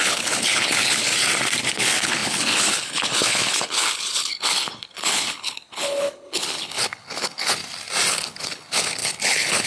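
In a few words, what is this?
footsteps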